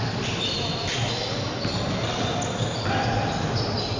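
Live court sound of an indoor basketball game: the ball bouncing and sneakers squeaking on the hardwood floor in short high-pitched chirps.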